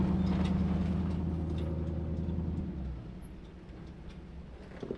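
A vehicle engine idling steadily, then about three seconds in it gives way to a fainter, more distant engine.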